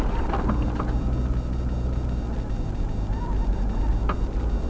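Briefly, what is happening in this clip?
A vehicle driving over sand, a steady low rumble of engine and travel noise.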